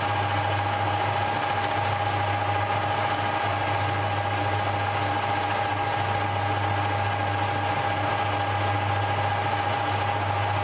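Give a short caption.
A series of clicks and knocks as the workpiece is handled and reset.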